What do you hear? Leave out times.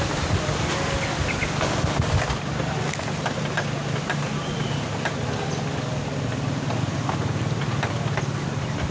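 A steady low engine-like hum, with scattered small clicks and rustles from hands working a fishing hook and line.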